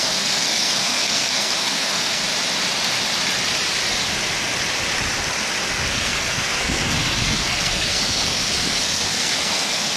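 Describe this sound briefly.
Heavy rain pouring down with muddy floodwater rushing across a street, a steady loud hiss.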